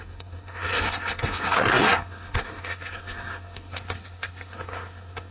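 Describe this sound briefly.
Gloved hands handling a painted wine glass: scattered light clicks and taps.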